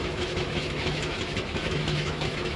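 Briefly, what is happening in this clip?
Metal ladle scraping and clattering quickly against a steel wok as fried rice is stir-fried, over the steady rushing hiss of a gas burner.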